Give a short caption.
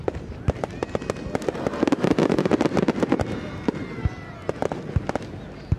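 Large aerial firework shells bursting.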